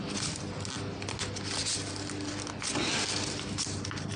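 A folded paper plane being handled and creased by hand: faint crinkling and rustling of paper with small crisp clicks, and a longer rustle about three seconds in.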